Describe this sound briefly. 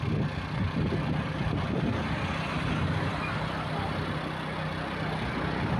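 Steady road and engine noise from a moving vehicle.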